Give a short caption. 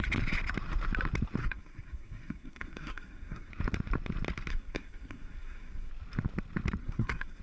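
Mountain bike rolling down a rough dirt and rock singletrack: tyres rumbling over the ground, with many sharp rattles and knocks from the bike jolting over stones, and wind buffeting the microphone.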